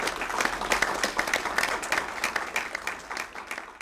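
Audience applauding with dense, steady clapping that fades out near the end.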